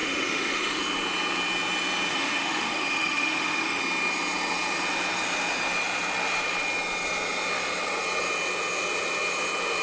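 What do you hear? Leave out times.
Scale RC Lama helicopter's sound module playing a steady, high turbine whine over the rush of the spinning main rotor as the model lifts a slung hay bale and flies. The model is electrically driven by a Kontronik Pyro 750 motor, so the turbine whine is a simulated sound.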